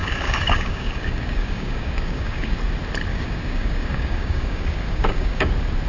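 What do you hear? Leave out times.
Low, steady water and wind rumble around a fishing kayak.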